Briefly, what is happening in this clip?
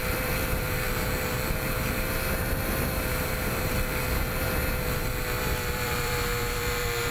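Twin electric motors and propellers of a Parkzone Ultra Micro Mosquito RC plane, heard from a camera on the plane itself.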